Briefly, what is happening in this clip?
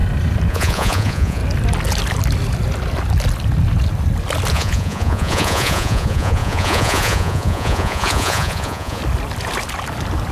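Water splashing and sloshing several times as long poles are worked in the water beside a wooden dugout canoe, over steady low wind noise on the microphone.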